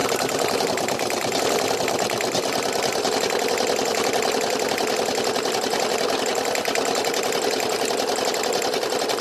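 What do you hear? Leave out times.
Brother PE800 computerized embroidery machine stitching a fill pattern, a fast, steady needle clatter.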